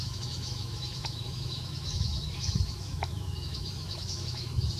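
Outdoor forest ambience: rapid, high chirping carries on over a steady low rumble, with a few faint clicks.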